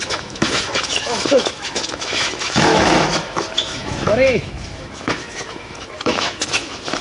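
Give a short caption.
Basketball bouncing on an outdoor concrete court: sharp, irregular knocks of dribbles and passes, with players' distant shouts and calls.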